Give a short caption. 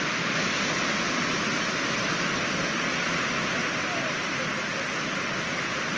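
Surf on a flat sandy beach: a steady hiss of small waves breaking and shallow water washing over the sand, swelling a little as each wave comes in.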